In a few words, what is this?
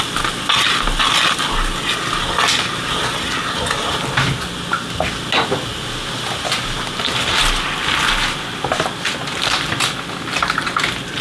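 kitchen tap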